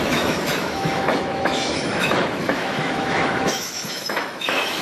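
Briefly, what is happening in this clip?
Container freight train passing at close range: the steady rumble and rattle of loaded flat wagons, with frequent clacks of wheels over the rail joints.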